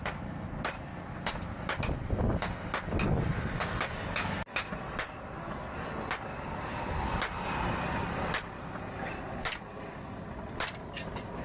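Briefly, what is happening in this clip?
Blacksmith's hand hammer striking red-hot leaf-spring steel on an anvil while forging a meat cleaver.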